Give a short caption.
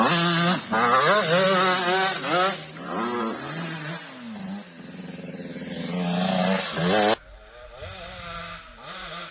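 Small two-stroke dirt bike engines revving hard and falling back again and again.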